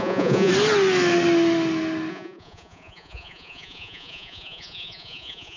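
A loud rushing whoosh with a falling tone that cuts off suddenly about two and a half seconds in, then birds chirping and singing faintly.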